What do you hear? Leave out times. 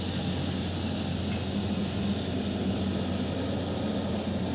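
Boeing 777-300ER's GE90 turbofan engines running at taxi power as the airliner rolls slowly past: a steady rush of jet noise with a faint high whine.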